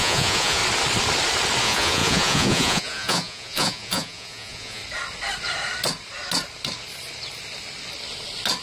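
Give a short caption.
Frogs deep-frying in a wok of hot oil: a steady sizzle.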